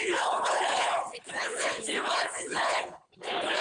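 A crowd of protesters shouting together, many loud voices overlapping. The sound cuts out sharply for an instant about three seconds in.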